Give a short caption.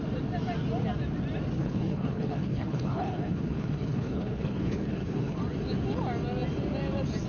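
Airbus A310-300 cabin noise heard from a window seat as the airliner rolls on the runway after landing: a steady low rumble of engines and rolling wheels.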